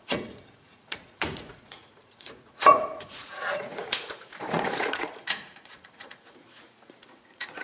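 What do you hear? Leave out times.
Metal clinks, knocks and scrapes of a brake caliper and hand tools being worked, including a C-clamp being wound against the old pad to push the caliper piston back.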